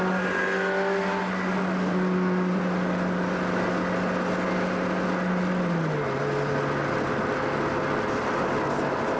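Car engine running steadily at highway cruising speed, heard from inside the cabin with road and wind noise over it; the engine's pitch steps down once about five and a half seconds in and then holds steady at the lower note.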